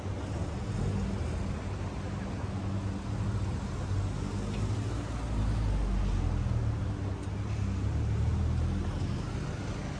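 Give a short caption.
Road traffic on a city street: cars and other motor vehicles running by in a steady drone.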